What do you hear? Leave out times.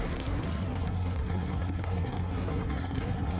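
Multirotor drone's motors and propellers heard through its onboard camera: a loud, steady electric buzz with a low hum, over rushing noise from the propellers' airflow.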